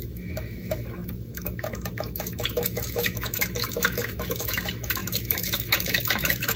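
Water dripping and trickling from a tipped-up, liquid-filled plastic case into a stainless steel sink. The patter of drops gets quicker and busier about two seconds in.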